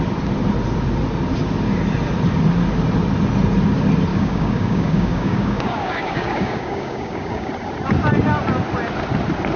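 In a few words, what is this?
background noise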